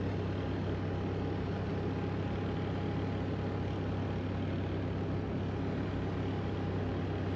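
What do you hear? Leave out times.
ATV engine running at a steady pitch while the machine rides along a trail.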